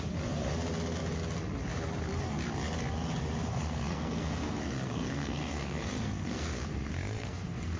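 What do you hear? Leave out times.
Engines of racing ATVs running hard on a dirt course, several quads at once, making a loud, steady, low drone.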